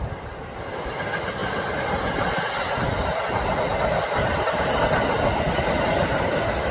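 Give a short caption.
Kintetsu electric commuter trains passing, the steel wheels rumbling on the rails and clicking over the rail joints.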